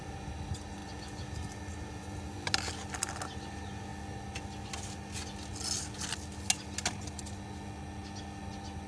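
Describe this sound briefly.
Scattered light clicks and knocks of an aluminium step ladder being handled and climbed, over a steady low background hum.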